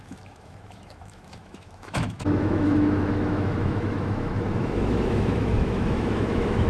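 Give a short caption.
A motor vehicle driving.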